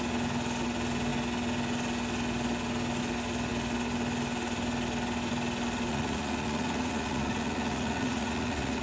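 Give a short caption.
16mm film projector running: a steady mechanical hum with one constant low tone over a whirring hiss.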